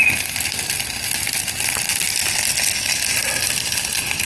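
Small woodland creek running, a faint steady hiss of trickling water with many small clicks.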